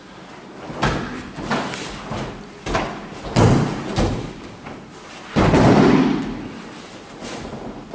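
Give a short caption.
Thuds and slaps of karate partners on tatami mats during throwing drills: several sharp impacts and gi fabric snapping.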